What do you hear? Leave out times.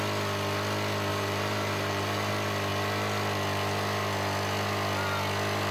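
ATV engine held at steady high revs while its rear wheels spin in deep mud.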